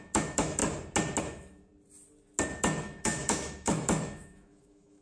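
Light, quick hammer taps on steel pliers, metal on metal with a short ring. The taps drive a spiral shower hose back onto its metal fitting. They come in two rapid runs of about half a dozen strikes each, with a short pause between.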